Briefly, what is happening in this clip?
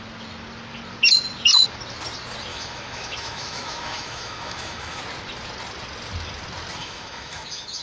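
Small birds chirping and tweeting over faint outdoor background hum.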